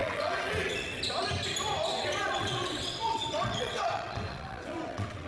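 A basketball bouncing on a hardwood gym court during live play, the bounces coming quickly and irregularly, mixed with players' and spectators' voices calling out in the large hall.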